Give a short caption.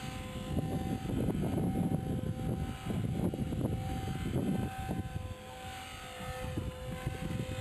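Small radio-controlled helicopter running, its motor and rotors giving a steady high whine with a couple of higher tones above it.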